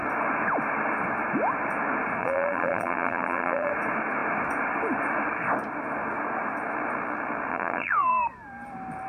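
Receiver audio from a Yaesu FTdx3000 HF transceiver in lower sideband while the 40-meter band is tuned: a steady hiss of band noise with brief whistling tones sliding in pitch as signals pass through. About eight seconds in, a stronger signal sweeps down in pitch and the hiss drops away for a moment. The band is quiet and nearly empty, described as "pretty dead" during solar minimum.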